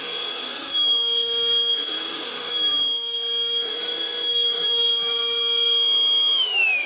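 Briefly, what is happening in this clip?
NOVETE cordless handheld wet-and-dry vacuum's motor running with a steady high whine as it sucks up small debris from a carpet.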